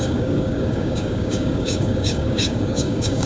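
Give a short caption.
Fine paintbrush tip dabbing on the plastic hull of a scale model.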